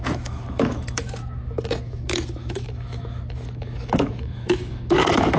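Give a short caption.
Scattered clicks and knocks of a glass drip-coffee-maker carafe and its plastic lid being handled as meat and vegetables are packed into it.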